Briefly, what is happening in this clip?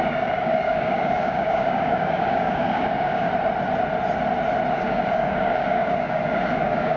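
Škoda Varsovia metro train running between stations, heard from inside the carriage: a steady rumble of wheels and running gear with a steady whine over it.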